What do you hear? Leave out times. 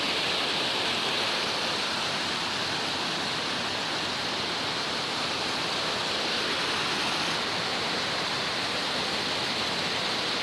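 Steady, loud rush of falling water from a mountain waterfall.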